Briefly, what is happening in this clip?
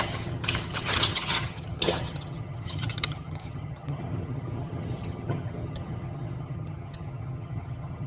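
Crinkling plastic packaging in two bursts, with scattered sharp clicks and clinks from metal scissor-style tongs and a glass bowl, over a low steady hum.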